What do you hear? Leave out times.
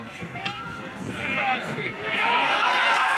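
Several men shouting and cheering together as a goal goes in.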